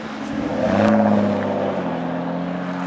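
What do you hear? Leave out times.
Aston Martin Rapide's V12 revving and accelerating hard, its pitch climbing and falling through the revs.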